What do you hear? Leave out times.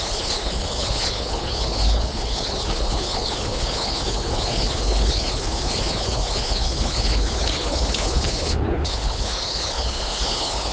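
Aerosol spray-paint can hissing almost continuously as black paint is sprayed, with a few brief breaks where the nozzle is let go. A steady low rumble runs underneath.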